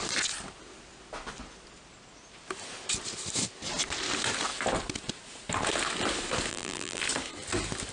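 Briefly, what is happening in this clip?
Footsteps and handling noise in a small, bare room: crackling and crunching of debris and old paper underfoot.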